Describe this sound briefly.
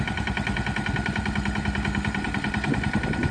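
Engine of a Jyoti three-wheeled sanedo tractor running steadily with a rapid, even putter.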